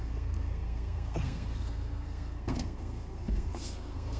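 Steady low rumble, with a few light knocks and a louder thump about three and a half seconds in as the car's door is opened.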